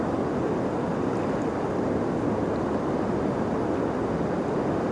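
Steady rushing of flowing river water over a shallow, rocky riffle.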